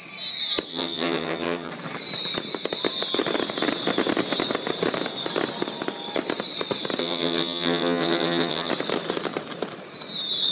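Fireworks display: aerial shells bursting in rapid, dense crackling and popping, with a high whistle falling in pitch that comes about four times.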